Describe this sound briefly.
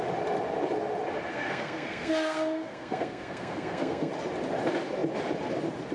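Sanyo Electric Railway 5000 series electric train running at speed, heard from the driver's cab: steady running noise with wheels clacking over the rail joints.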